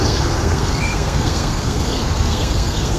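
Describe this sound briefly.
Bird calls.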